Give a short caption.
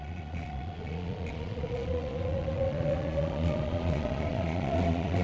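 JR West 681 series electric train pulling away from a standstill. Its traction motor whine climbs steadily in pitch as it accelerates, over a low rumble from the wheels and running gear.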